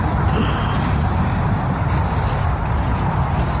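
Muffled hoofbeats of a horse cantering on sand arena footing, under a steady low rumble.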